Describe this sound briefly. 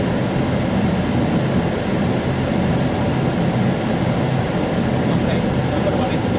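Steady drone of the ATR 72-600's turboprop engine idling, heard from inside the cockpit while the aircraft stands parked.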